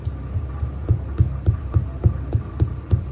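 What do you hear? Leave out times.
Pestle pounding ginger, green chillies and black pepper in a mortar to a coarse crush: a few light taps.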